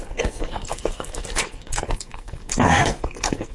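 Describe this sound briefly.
A person eating braised lamb trotters: wet biting, chewing and sucking on the gelatinous skin, with many sharp crunchy clicks throughout.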